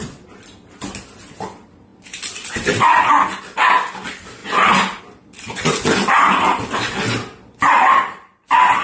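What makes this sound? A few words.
dog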